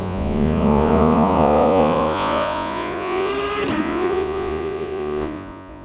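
Ferrari engine and exhaust at full throttle, the pitch climbing steadily through the revs. After about four seconds it dips sharply at an upshift and climbs again. Near the end it drops to a steady lower note as the throttle is lifted.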